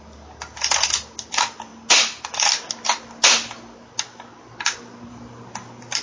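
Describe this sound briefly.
Daisy Powerline 340 spring-air BB pistol being cocked and fired with no BBs loaded: a string of sharp clicks and snaps, some in quick clusters.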